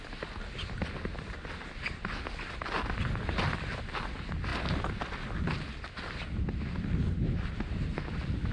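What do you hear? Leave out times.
Footsteps crunching through fresh snow at a walking pace.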